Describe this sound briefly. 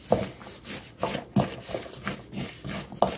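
A metal spoon scraping and clinking against a stainless steel bowl as it stirs thick red chili-paste seasoning, in irregular strokes.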